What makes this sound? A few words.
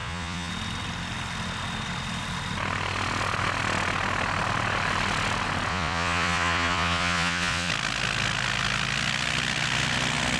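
aircraft engine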